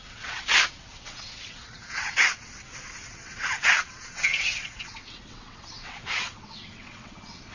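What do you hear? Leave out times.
A sickle blade cutting through a bundle of dry straw: a series of short, crisp crunches, about six of them at uneven intervals, with the straw rustling between them.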